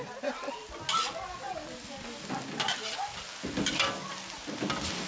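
Noodles stir-frying in a steel wok: a steady sizzle as they are tossed, with metal utensils scraping and clanking against the wok three times, the loudest clank about three and a half seconds in.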